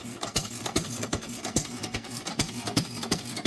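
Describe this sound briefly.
Cushman Type X stationary engine running, its exhaust firing in sharp beats at a regular pace over a steady mechanical clatter.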